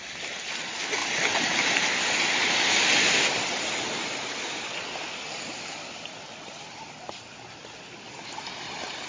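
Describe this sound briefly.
Small waves washing up on a sandy beach.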